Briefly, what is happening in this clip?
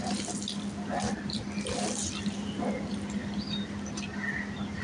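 Fingers mixing and squishing rice and fried hilsa fish on a steel plate, making many short, wet, irregular clicks, with mouth sounds of eating between them. A steady low hum runs underneath.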